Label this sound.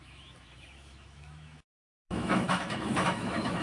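backhoe loader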